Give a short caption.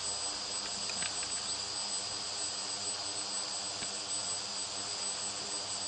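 DJI Phantom quadcopter with E-MAX 2213 935KV brushless motors and DJI 1038 propellers.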